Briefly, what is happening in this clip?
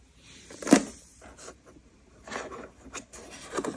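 Hollow plastic toy car being handled.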